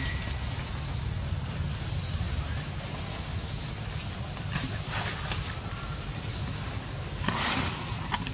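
Outdoor treetop ambience: a steady low rumble with scattered short, high-pitched squeaks, and a few brief rustling bursts as a macaque moves among the branches and leaves.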